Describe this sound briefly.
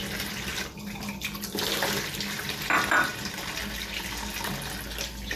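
Kitchen tap running into a stainless steel sink as raw chicken pieces are rinsed by hand in a plastic basin, with a few knocks as the basin and chicken are handled.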